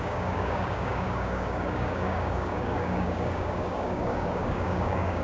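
Zeppelin NT airship's propeller engines droning steadily at low altitude, an even low hum with no change in pitch or level.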